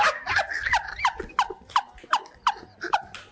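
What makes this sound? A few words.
laughter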